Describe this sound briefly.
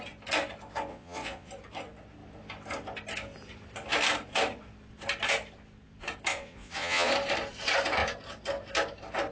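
Irregular clicks, taps and light metallic rattles of a thin metal I/O shield being pressed and snapped into the rear opening of a PC tower case, coming in short clusters.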